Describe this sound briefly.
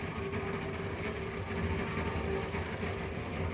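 Sawmill log debarker running steadily as its toothed rollers turn a log while its steel teeth strip the bark off, a continuous dense machine noise with a few steady hum tones.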